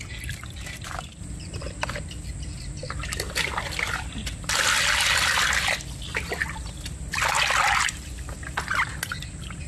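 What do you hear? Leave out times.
Water splashing and swishing in a plastic basin as hands rub and wash raw squid.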